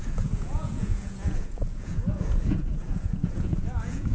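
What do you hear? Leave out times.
Mountain bike riding a waterlogged, muddy trail: a steady low rumble of wind buffeting the handlebar-mounted camera's microphone, mixed with tyre and frame noise over wet ground and through puddles.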